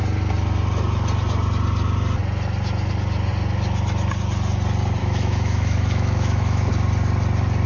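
An engine running steadily at a constant speed, with an even, deep hum that does not change.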